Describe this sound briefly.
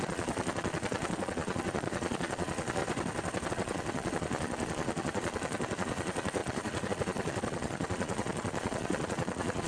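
Steady, loud aircraft cabin noise in flight: a dense rush of engine and airflow with a rapid fine chop, heard from inside the aircraft.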